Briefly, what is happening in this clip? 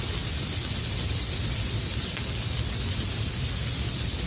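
Small fountain fireworks burning with a steady hiss.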